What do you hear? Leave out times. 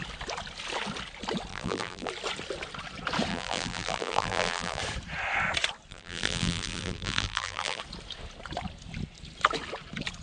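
Water splashing as a hooked trout thrashes at the surface and is drawn into a landing net.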